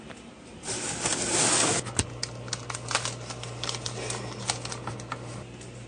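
Crinkly wrapper being handled and crumpled in the hands. There is a louder rush of rustling for about a second near the start, then scattered small crackles.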